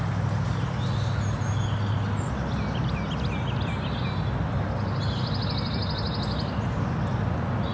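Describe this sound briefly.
Outdoor ambience beside floodwater: a steady wash of noise with songbirds trilling and chirping at intervals.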